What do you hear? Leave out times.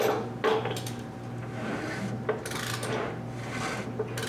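Engine being turned over by hand with a wrench to sweep a dial indicator around the bell housing bore.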